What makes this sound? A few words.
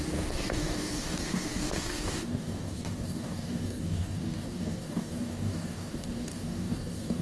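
frying food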